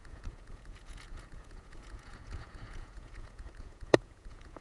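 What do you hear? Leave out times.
Handling noise of an action camera strapped to a running boxer dog: a steady low rumble with small irregular knocks and rubs as the mount jostles with her strides.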